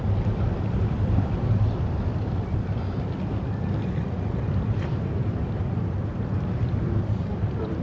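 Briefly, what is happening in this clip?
Steady low drone of a river cruise boat's engine under a rushing noise of wind and water on the microphone.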